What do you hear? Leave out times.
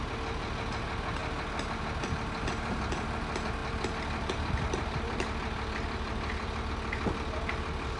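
Concrete mixer truck's diesel engine running steadily at idle, a low rumble with a steady hum. A few faint knocks sound over it.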